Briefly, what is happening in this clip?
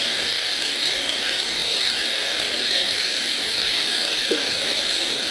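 Lego Mindstorms NXT motors running the plastic gear trains of a Lego mini earthquake shake table, a steady mechanical whir with gear chatter.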